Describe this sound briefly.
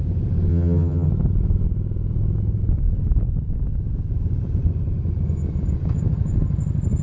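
Motorcycle engine running while riding, heard from the moving bike with wind rushing over the microphone.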